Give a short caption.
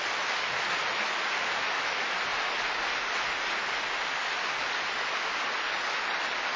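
Large audience applauding.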